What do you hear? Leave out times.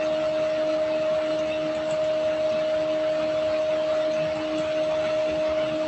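Steady background hum: a constant mid-pitched tone with fainter lower tones over a light hiss, unchanging throughout.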